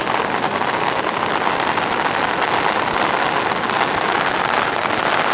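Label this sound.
rain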